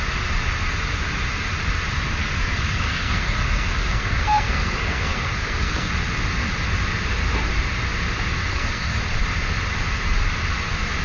Nanjing Rd., Taitung - Construction noise
Construction noise, Binaural recordings, Zoom H4n+ Soundman OKM II ( SoundMap2014016 -20)